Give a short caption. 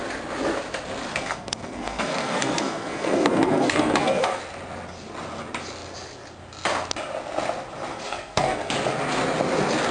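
Skateboard wheels rolling on a concrete garage floor, with repeated sharp clacks and knocks of the board hitting the ground.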